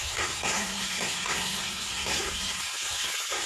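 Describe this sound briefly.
Green curry-leaf and ginger-garlic paste sizzling in hot oil in a wok while a steel spoon stirs and scrapes it, with frequent small clicks of the spoon on the pan.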